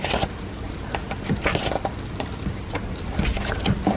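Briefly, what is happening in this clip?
Glossy photobook pages turned by hand: soft paper rustles and flicks.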